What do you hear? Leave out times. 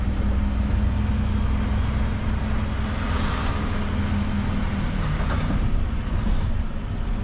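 Renault refuse truck's diesel engine running, heard from inside the cab as the truck drives slowly, its low note shifting up and down as it pulls away and slows. Short clicks and knocks come now and then.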